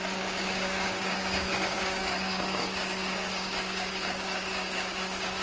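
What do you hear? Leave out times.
Countertop blender running steadily at full speed, blending dried unsweetened coconut with a little water into coconut milk: an even whir over a low steady hum.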